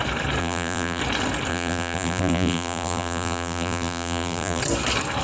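A hot pot of soup sizzling and bubbling on the stove with a steady hiss, while a metal ladle stirs it. The ladle scrapes and knocks against the stainless steel pot, a few light clicks about halfway and a louder cluster of knocks near the end.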